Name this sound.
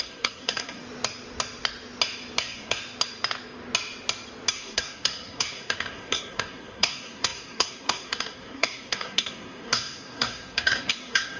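forging hammer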